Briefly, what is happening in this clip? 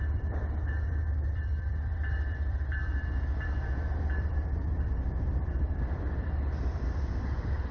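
A freight train's GE diesel-electric locomotives passing close by.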